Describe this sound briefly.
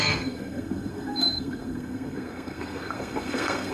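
Water poured from a kettle into a pot of rice.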